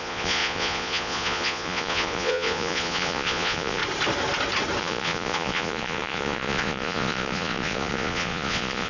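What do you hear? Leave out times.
Andrew Barclay 0-4-0 saddle-tank steam locomotive approaching with its coaches.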